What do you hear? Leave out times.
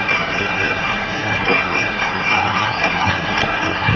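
Tractor engine running steadily under load as it pulls a compost windrow turner in creeper gear, the turner's drum of knives working through the pile. A thin steady whine and light irregular ticking sit over the engine drone.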